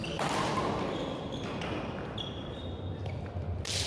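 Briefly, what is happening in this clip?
Badminton racket strings striking a shuttlecock during a doubles rally: sharp cracks at irregular intervals, echoing in a large hall, with voices underneath.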